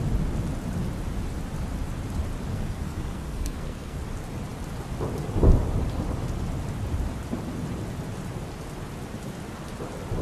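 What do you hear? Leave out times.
Thunderstorm: steady rain with thunder rumbling several times.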